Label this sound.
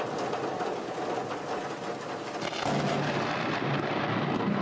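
thunderstorm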